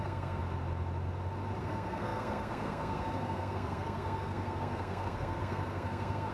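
Cessna 172N's four-cylinder engine and propeller droning steadily in flight, heard inside the cabin, with a faint steady whine above the drone.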